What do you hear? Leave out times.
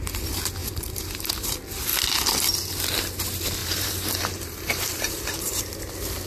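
Crackling, crinkling and rustling of something dry being handled, made of many small clicks.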